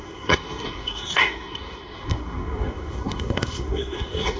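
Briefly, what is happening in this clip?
A kitchen knife chopping cucumbers on a wooden cutting board.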